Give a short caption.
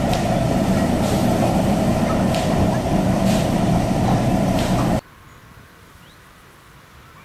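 Class T 444 diesel locomotive and a silo wagon rolling slowly past close by.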